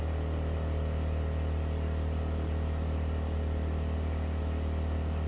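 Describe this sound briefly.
2011 Mokai motorized kayak's single-cylinder four-stroke engine running steadily under way.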